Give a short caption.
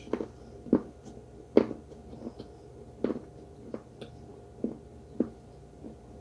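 Biting and chewing chunks of a cornstarch brick.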